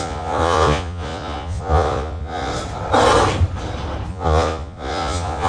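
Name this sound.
breathing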